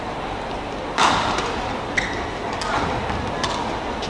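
Badminton racket strokes on a shuttlecock during a rally. One sharp, loud hit comes about a second in, followed by several fainter clicks, over a steady arena crowd murmur.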